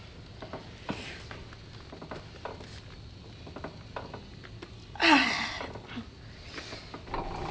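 Light clicks and knocks from a plate-loaded leg extension machine in use, with one loud short sound about five and a half seconds in that drops in pitch.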